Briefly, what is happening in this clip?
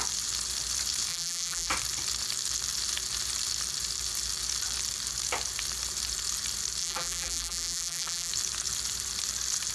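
Potato wedges frying in hot fat in a stainless-steel skillet.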